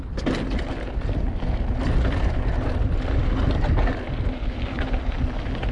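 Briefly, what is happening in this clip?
A mountain bike rolling down a dry, rocky dirt trail: wind buffeting the camera microphone and tyres crunching over gravel, with rattles and knocks from the bike over rocks.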